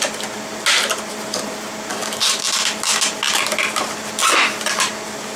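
Clear rigid plastic packaging case being pried open and handled as the SSD is taken out: a string of sharp plastic clicks and crackles, with the loudest snaps about a second in and about four and a half seconds in.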